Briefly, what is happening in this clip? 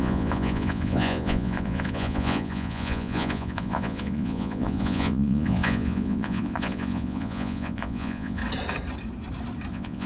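Stanley tin snips biting and working at a frayed steel clutch cable, making irregular sharp metallic clicks and scrapes.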